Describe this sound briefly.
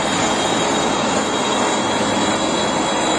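Military transport helicopter in flight overhead: a loud, steady rotor and turbine noise with a thin, steady high whine.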